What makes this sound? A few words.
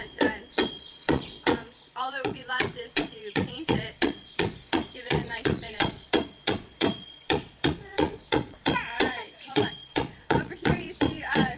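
hammer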